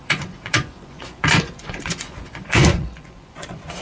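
Hand cutters snapping through the fasteners that hold a vintage PC motherboard in its case: four sharp snaps, the loudest about three quarters of the way in.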